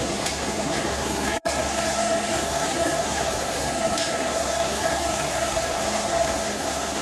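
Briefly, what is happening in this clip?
Steady running noise of paper-mill wood-handling machinery: chain conveyors and their geared drive motors give a constant whine over a low hum, with a few faint knocks.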